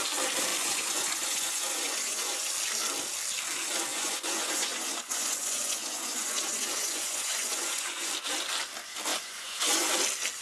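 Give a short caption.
Water from a garden hose spray nozzle jetting steadily onto and through the aluminium-finned coil of a Ruud condensing unit, rinsing out the coil cleaner: a continuous rushing spray and splash.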